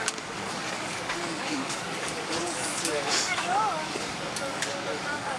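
Steady airliner cabin noise, with low voices and a few sharp clicks and rustles.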